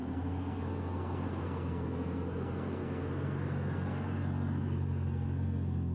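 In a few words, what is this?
vehicle engine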